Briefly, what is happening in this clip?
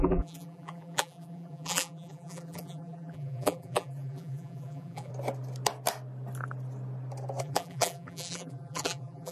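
Close-up handling sounds of computer parts being fitted and unboxed: many sharp clicks, taps and light knocks of hard plastic and metal, with a few stretches of rustling, over a steady low hum.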